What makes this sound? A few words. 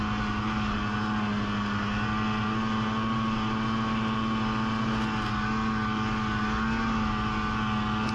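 snowmobile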